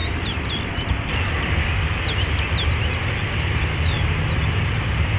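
Airbus A340 BLADE jet airliner's four engines running with a steady rumble as it rolls along the runway. Small birds chirp throughout.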